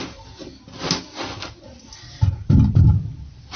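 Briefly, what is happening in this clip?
Rustling and handling noises with scattered knocks and clunks as tools and timber are moved about.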